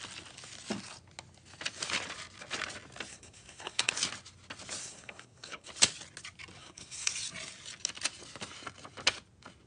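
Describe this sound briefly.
Packaging being opened by hand: plastic film crinkling and tearing as it is pulled off a keyboard, with a cardboard box being slit and handled in scattered clicks, scrapes and rustles.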